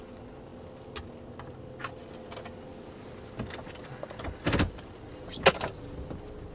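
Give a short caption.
Plunger-shaped trophy being handled and set down on a car dashboard: a few light clicks.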